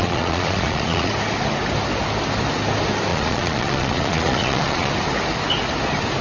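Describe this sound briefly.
Steady rushing of a swollen river flowing fast down a concrete-lined channel, with white water over a small drop.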